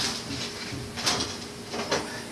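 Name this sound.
bicycle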